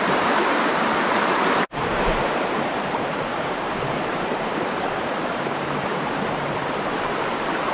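Steady rush of a shallow, rocky mountain stream flowing and rippling over stones. The sound cuts out for an instant about one and a half seconds in, then carries on a little softer.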